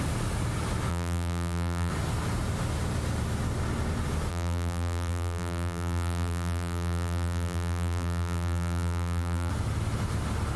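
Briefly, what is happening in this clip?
Cessna 172's piston engine and propeller running steadily in flight, a loud, even low drone heard from inside the cabin.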